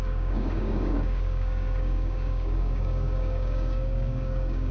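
Inside the cab of a Cat 390F excavator, its C18 diesel and hydraulics run under load with a steady drone and a hydraulic whine. About half a second in there is a rough crunching burst as the bucket digs through blasted rock, and near the end a few knocks as rock starts dropping into the haul truck's bed.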